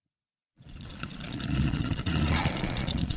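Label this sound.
microphone rumble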